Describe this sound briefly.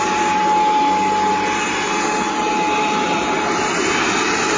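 Scattered light clicks and knocks.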